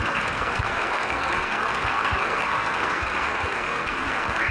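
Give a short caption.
Audience applauding steadily, with a few scattered voices cheering over it.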